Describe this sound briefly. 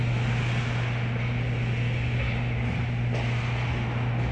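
A loud, steady low hum.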